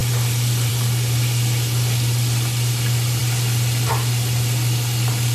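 A steady low hum throughout, over a faint even hiss that fits a bath bomb fizzing as it dissolves in a glass bowl of water. There is one faint brief squeak about three and a half seconds in.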